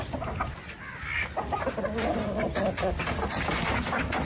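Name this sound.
chicken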